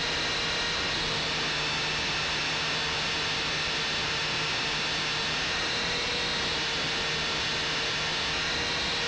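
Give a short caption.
Motor of a radio-controlled model running continuously, heard close up from on board: a loud, steady whine whose pitch wavers a little as the throttle changes.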